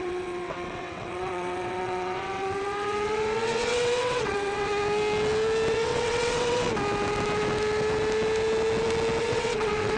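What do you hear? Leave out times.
Kawasaki ZXR400 race bike's inline-four through a Pipewerx exhaust can, howling at high revs on track. The pitch climbs and drops sharply at each of about five upshifts.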